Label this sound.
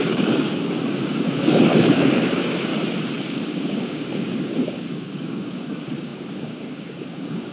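ocean waves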